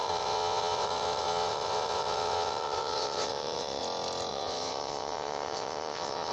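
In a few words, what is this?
sprayer pump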